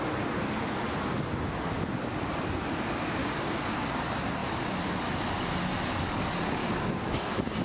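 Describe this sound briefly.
Steady road traffic: cars and trucks, among them a box truck and a tractor-trailer, driving past close by on a city street.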